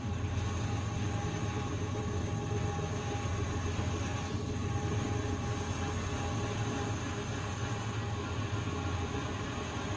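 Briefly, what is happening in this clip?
Band saw running steadily, its blade cutting through a short round log section fed by hand.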